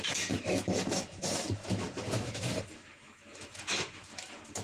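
Packing tape being peeled off a cardboard box, a crackling, tearing rip with the cardboard rustling under the hands. It is busiest in the first three seconds, dips, and rips again briefly about four seconds in.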